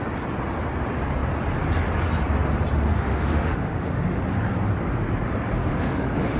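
City street traffic noise: a steady rumble of passing vehicles that swells between about one and a half and three and a half seconds in.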